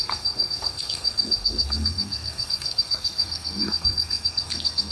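An insect, cricket-like, chirping steadily in a high, even pulse of about seven beats a second, with a few faint short bird-like chirps over it.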